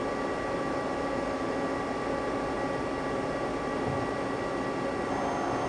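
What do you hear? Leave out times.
Mazak CNC lathe running a tapping cycle with its live milling spindle and a floating tap holder.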